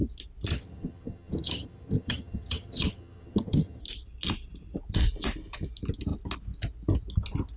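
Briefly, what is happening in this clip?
Battery pull-tab adhesive being pulled out from under a smartphone's pouch battery: irregular small crackles and clicks of the stretching, peeling tape as the battery is eased off its adhesive.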